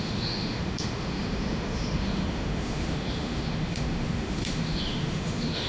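Forest ambience: small birds chirping in short repeated calls over a steady low background, with three sharp clicks, one about a second in and two close together around four seconds in.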